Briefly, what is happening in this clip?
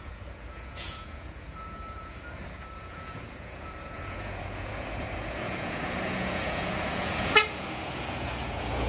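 A box truck's diesel engine comes down the grade toward and past the microphone.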